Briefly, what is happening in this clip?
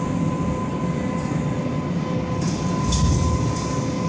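Sacramento RT light rail train heard from inside the car while running: a steady rumble of wheels on rail with a constant electric hum.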